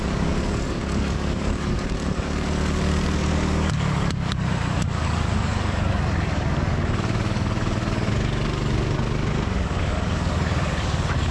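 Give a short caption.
Kart engine running hard at racing speed, heard onboard, its pitch rising and falling as the driver accelerates and lifts through the corners.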